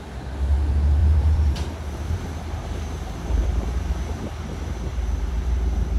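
RiverCat catamaran ferry's engines running hard as it pulls away from the wharf, propellers churning the water: a deep drone that swells about half a second in and again over the last few seconds, with a faint steady high whine over it.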